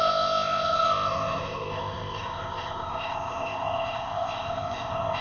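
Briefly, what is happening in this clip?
A large river passenger launch's siren sounding one long blast.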